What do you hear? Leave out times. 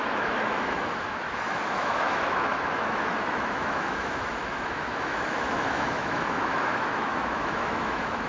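Steady road traffic on a multi-lane city street: cars passing, their tyre and engine noise swelling and fading as they go by.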